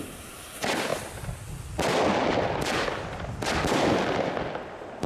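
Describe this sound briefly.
Chained board of consumer firework batteries going off.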